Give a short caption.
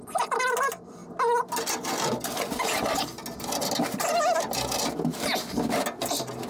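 Irregular scratching and rubbing of a marker being traced along a hatch outline on a boat deck in a tight space.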